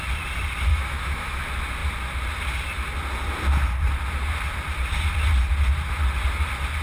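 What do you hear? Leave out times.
Wind rushing over a helmet-mounted camera's microphone during a fast downhill run, a steady rumbling buffet with a rushing hiss of road noise over it and small gusty swells.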